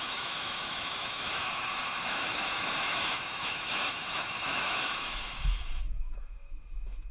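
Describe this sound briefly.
Compressed air hissing steadily from a blowgun nozzle pushed into a freshly tapped spark plug hole, clearing out the metal chips.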